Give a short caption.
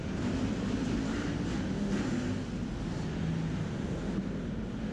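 Several motocross bikes running on a dirt track, their engines revving up and down with pitch that rises and falls repeatedly.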